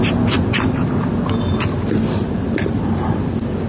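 Sofirn HS40 headlamp's tail cap being unscrewed by hand: a quick run of light clicks, then a few scattered clicks and taps as the parts are handled.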